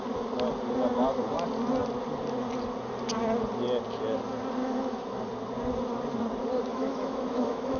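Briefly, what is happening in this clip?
A honey bee swarm buzzing steadily right at the microphone, as masses of bees crawl and fly around the entrance of a hive box they are walking into. The hum is even, with a low droning pitch and an overtone above it.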